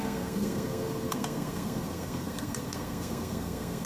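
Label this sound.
computer mouse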